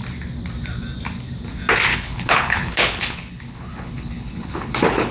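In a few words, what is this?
plastic bag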